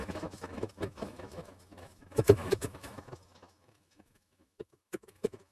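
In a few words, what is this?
keyboard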